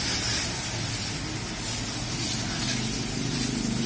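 A jet of water from a car-wash hose spraying over a car body, a steady hiss. A low motor hum grows louder in the last second.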